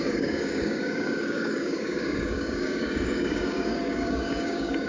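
Traxxas TRX-4 Land Rover Defender RC crawler's electric motor and geared drivetrain whirring steadily as it crawls over loose rocks.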